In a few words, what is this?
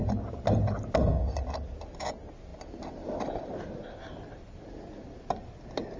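bolt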